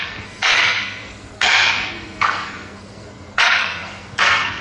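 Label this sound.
slaps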